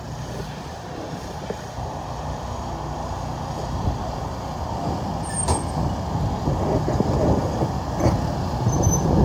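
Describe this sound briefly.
Road traffic: vehicles passing steadily.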